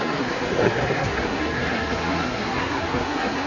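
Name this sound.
diesel engine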